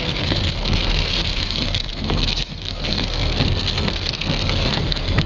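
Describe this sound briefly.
Car driving on a rain-soaked road, heard from inside the cabin: a steady hiss of rain and wet tyres over a low engine rumble.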